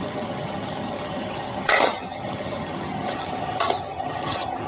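Metal serving tongs clacking against stainless steel food pans: a quick double clack about two seconds in, another a little before four seconds, and a fainter one shortly after, over a faint steady hum.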